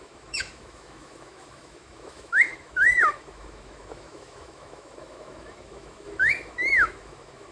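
Young pearl cockatiel whistling a mimicked two-note phrase, a rising note then an arched falling one, twice about four seconds apart, with a short single whistle note about half a second in.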